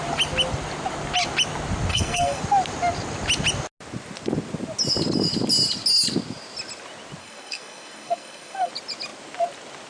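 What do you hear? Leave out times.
Black swans calling on the water: many short, repeated honking calls, mixed with high chirps.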